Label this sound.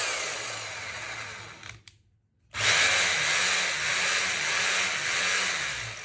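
hammer drill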